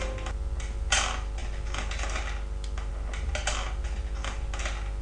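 The last held piano notes die away about half a second in, leaving soft, even clicks repeating about twice a second.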